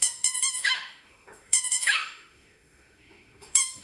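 A squeaky toy ball squeezed three times, each squeak answered at once by a small puppy's high-pitched yap.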